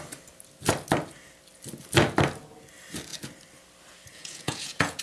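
Kitchen knife cutting grilled chicken breast into chunks on a plastic cutting board: irregular knocks as the blade strikes the board, about seven, some in quick pairs.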